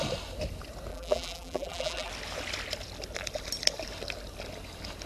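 Small waves lapping and gurgling among shoreline rocks, with scattered light clicks and ticks as a spinning reel is cranked in.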